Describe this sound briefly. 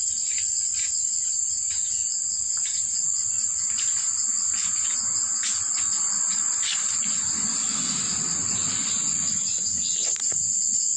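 Insects shrilling steadily at a high pitch, with no break.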